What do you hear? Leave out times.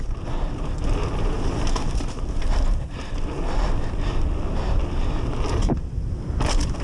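Downhill mountain bike riding fast down a dirt trail: steady wind noise on the microphone over the tyres crunching on dirt and the bike rattling, with a few sharp knocks from bumps.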